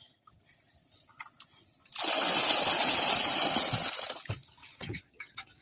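Water and small live fish gushing out of a tipped pot and splashing into water. It starts suddenly about one and a half seconds in as a loud, even rush, tapers off after a couple of seconds, and a few small splashes and knocks follow.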